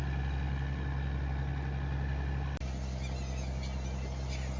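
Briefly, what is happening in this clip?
Fishing boat's diesel engine running steadily, a deep even drone.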